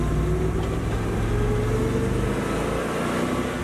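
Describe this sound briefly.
An old Dodge pickup's engine heard from inside the cab while driving, its pitch climbing and dropping again and again as it accelerates and shifts through the gears.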